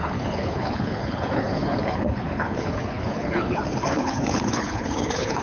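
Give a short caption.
City street traffic: a steady wash of noise from passing cars on the road.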